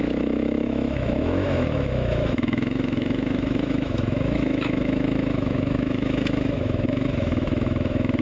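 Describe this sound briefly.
Enduro motorcycle engine heard from onboard, running and revving up and down again and again as the bike rides an off-road trail.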